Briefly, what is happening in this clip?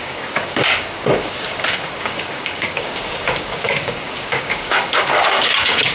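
A cat scuffling and clawing while it plays on a cat tree.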